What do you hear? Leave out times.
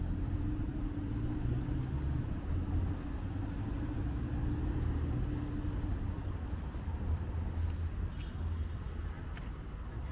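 City street traffic: cars and other vehicles running and passing.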